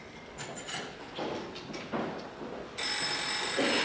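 Telephone bell ringing: one ring about a second long that starts suddenly about three seconds in, after a few faint knocks and clinks.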